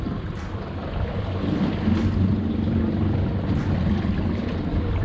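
Boat's twin outboard motors running at idle, a steady low hum, with wind on the microphone and water noise around the hull.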